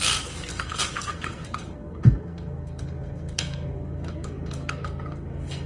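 Trigger spray bottle of disinfectant sprayed onto a countertop: a few short hissing squirts in the first two seconds. Then a single thump a little over two seconds in, scattered light clicks and knocks of handling, and a low steady hum that sets in after the thump.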